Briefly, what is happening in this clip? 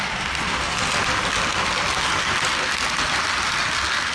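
H0-scale model train, a diesel locomotive hauling freight wagons, running along the track with a steady rolling rumble and a low motor hum.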